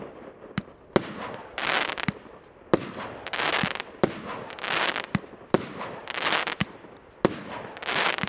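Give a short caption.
A 200-shot, 1-inch 'Ivanhoe' consumer fireworks cake firing.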